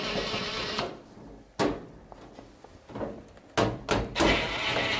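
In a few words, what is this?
cordless driver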